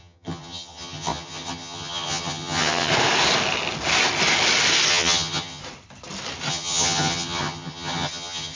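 Honeycomb kraft-paper packing wrap crinkling and rustling as it is pulled out of a cardboard shipping box, with the box flaps scraping. It is loudest about halfway through.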